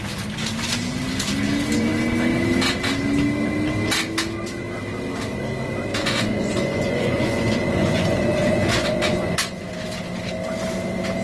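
Electric traction motors of an Sm5 (Stadler FLIRT) commuter train whining inside the carriage, several tones rising slowly in pitch as the train gathers speed. Scattered sharp clicks and knocks from the wheels and running gear sound over the top.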